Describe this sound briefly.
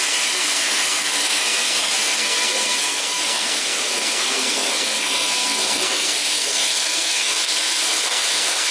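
Vermouth poured into a hot stainless pan of fennel in browned butter, hissing and sizzling as it boils off in steam while the pan is deglazed.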